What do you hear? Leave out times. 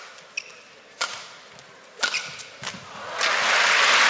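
Badminton rally.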